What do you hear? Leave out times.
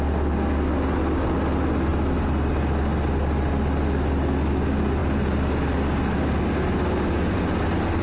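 Ship engine-room machinery running on a tanker: a loud, steady drone with a strong low hum under a dense mechanical noise and several steady tones.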